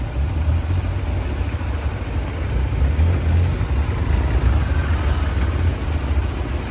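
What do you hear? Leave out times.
Hero Xpulse 200 single-cylinder dual-sport motorcycles riding through a shallow stream crossing, engines running and revving over a steady low rumble.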